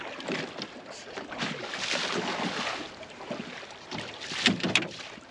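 Choppy water slapping and splashing against the hull of a small open fishing boat, with wind buffeting the microphone; a louder cluster of knocks and splashes comes near the end.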